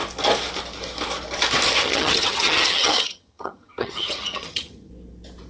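Rustling and crinkling of a cardboard toy box and its plastic wrapping being handled and opened, busiest in the first three seconds. After a brief dropout come a few softer rustles, then the room goes quiet.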